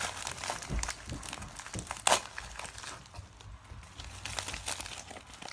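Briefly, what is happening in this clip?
Mailing package's plastic wrapping being crinkled and torn by hand as it is wrestled open.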